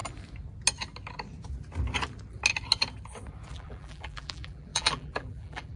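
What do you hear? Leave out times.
Clinks, knocks and rattles of a chainsaw and hand tools being handled on a worktable as the saw is taken apart, with its chain off.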